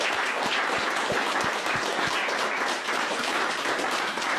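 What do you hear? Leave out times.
A roomful of seated guests applauding: many hands clapping together in a dense, steady clatter.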